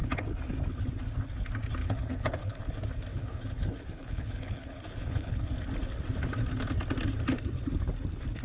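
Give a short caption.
Wind buffeting the microphone over the rumble and rattle of a cyclocross bike riding over rough, dry ground, with frequent sharp clicks and knocks.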